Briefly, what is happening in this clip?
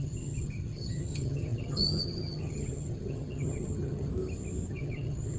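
Outdoor ambience at the water's edge: birds chirping here and there over a steady low rumble.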